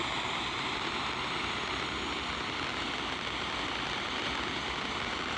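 Ground fountain firework spraying sparks with a steady hiss. A short steady two-note tone sounds at the very start.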